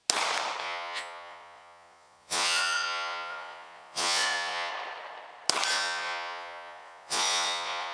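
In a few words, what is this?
pistol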